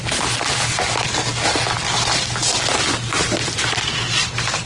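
Paper packaging rustling and crinkling as a padded mailer is handled and opened, with irregular small crackles and clicks throughout.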